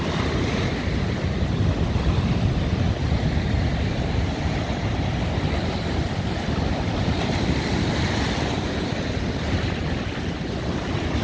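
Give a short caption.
Large ocean waves breaking over and around shore boulders: a steady, heavy wash of surf and foaming water that swells louder now and then.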